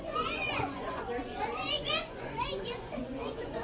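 Young children talking and calling out in high voices that swoop sharply up and down in pitch.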